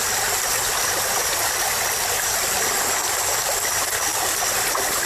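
Water rushing steadily through a narrow channel, a continuous even rush of churning water.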